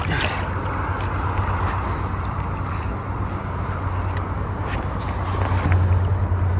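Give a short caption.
Shallow river water sloshing and splashing around a steelhead held in the hands at the bank.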